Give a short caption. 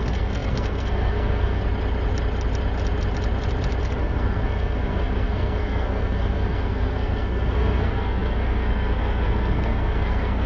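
Boom crane truck's engine running steadily.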